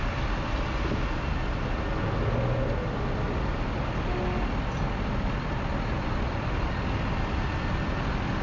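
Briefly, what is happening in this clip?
Claas Arion 660's 6.8-litre six-cylinder diesel engine idling steadily.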